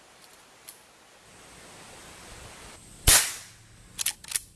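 A single .22 LR shot from a Henry Small Game Carbine lever-action rifle, sharp with a short fading tail. About a second later comes a quick cluster of metallic clicks as the lever is worked to chamber the next round.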